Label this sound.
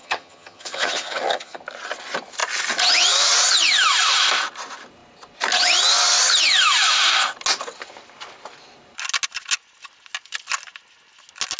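miter saw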